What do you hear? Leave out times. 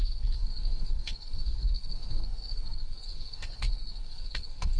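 Insects trilling steadily in a high, fast-pulsing chorus, over a low wind rumble on the microphone.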